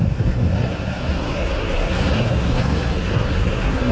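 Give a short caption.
Steady rushing wind noise from airflow buffeting a microphone on a hang glider in flight.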